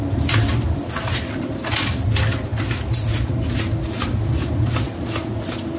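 A deck of oracle cards being slid and spread by hand into a fan across a glossy tabletop: a run of irregular soft clicks and slaps, over a low steady hum.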